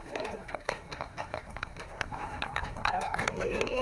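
Hooves of small ponies pulling sulky carts at a trot on a dirt track: a quick, irregular clip-clop of sharp hoof strikes over a low rumble of the moving carts.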